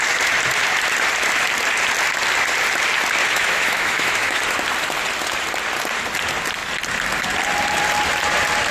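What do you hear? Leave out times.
Concert-hall audience applauding steadily, a dense patter of many hands clapping.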